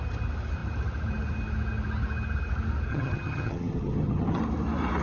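Steady low rumble of vehicle engines, with a thin high fluttering tone over it that stops about three-quarters of the way through.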